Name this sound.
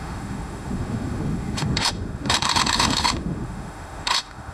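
rifle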